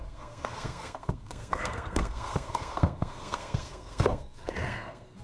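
Irregular knocks, clicks and scrapes of a round flush-mount ceiling light being pressed up and twisted into place on its mounting against a wooden board ceiling.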